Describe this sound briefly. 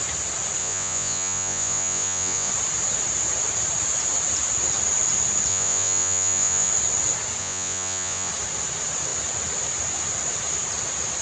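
Steady high drone of insects over an even hiss.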